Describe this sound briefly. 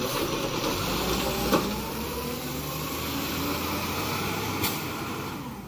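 Garbage truck's engine running and revving up a few times.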